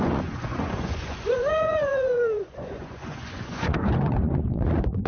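Wind rushing on the microphone over water and waves. About one and a half seconds in, one drawn-out voice call rises and then falls in pitch for about a second. Around four seconds in, the background noise changes abruptly.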